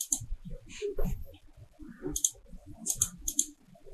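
Computer mouse button clicks, each one a quick press and release, about four times in a quiet room. A dull knock about a second in is louder than the clicks.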